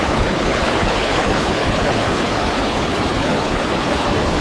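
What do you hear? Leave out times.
Sea surf breaking and washing up a beach of round pebbles.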